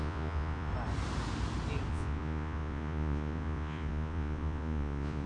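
Steady outdoor background noise: a low rumble of distant road traffic, with faint voices in the distance.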